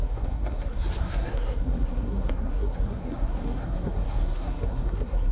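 Steady low rumble of wind buffeting the microphone, mixed with the road noise of slow-moving vehicles on a snowy street, with a few faint ticks.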